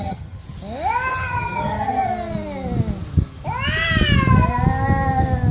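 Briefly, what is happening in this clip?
Tabby cats yowling at each other in an angry face-off.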